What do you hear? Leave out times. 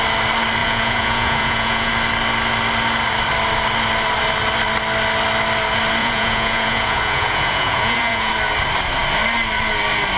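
Suzuki Swift Sport rally car's 1.6-litre four-cylinder engine at high revs on a gravel stage, heard from the front bumper over a steady rush of tyre and wind noise.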